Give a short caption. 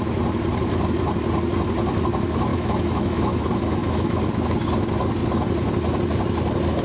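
1966 Corvette Stingray's 427 big-block V8 idling through side-mounted exhaust pipes, just after starting, at about 1,500 rpm.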